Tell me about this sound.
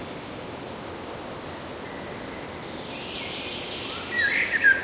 birds singing in a silent forest